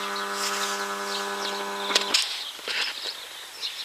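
Camcorder zoom motor humming at one steady pitch as the lens zooms in, stopping suddenly with a click after about two and a half seconds. Birds chirp faintly in the background.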